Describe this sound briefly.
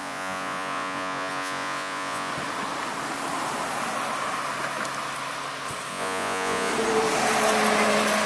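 Road traffic.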